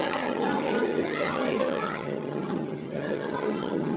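Indistinct chatter of several people talking at once in a large hall.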